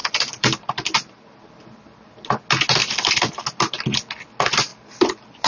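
Typing on a computer keyboard: a quick run of keystrokes, a pause of over a second, then another run of keystrokes.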